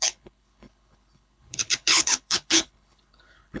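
Yarn rasping as a waste-yarn row is pulled hard out of machine-knitted stitches: a short scratch just after the start, then a quick run of about five scratchy tugs near the middle.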